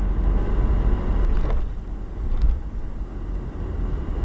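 Steady low rumble of a car driving, heard from inside the cabin, with two brief knocks near the middle.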